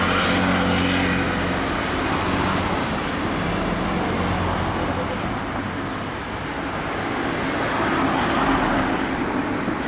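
Yamaha Cygnus-X FI scooter's 125 cc single-cylinder four-stroke engine idling through its exhaust, a steady low note that swells slightly about half a second in and again near the end.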